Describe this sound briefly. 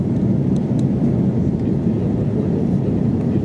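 Steady low rumble inside the cabin of an Airbus A330-300 airliner on approach with its flaps extended: engine and airflow noise heard from a window seat over the wing.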